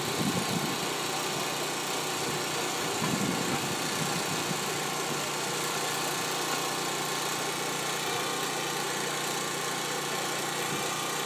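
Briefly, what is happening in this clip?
An engine running steadily, a constant hum.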